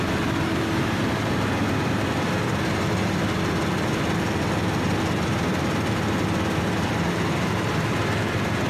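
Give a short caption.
Cementing skid's machinery running: a loud, steady drone with a strong low hum and no pauses.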